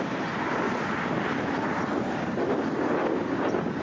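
Steady rushing wind on the microphone, with the drone of a distant Cessna 172 light aircraft on approach.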